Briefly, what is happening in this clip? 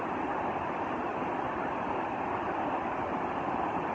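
Piracicaba River in flood, its fast muddy rapids rushing in a steady, unbroken roar of water; the river is swollen by heavy rain upstream.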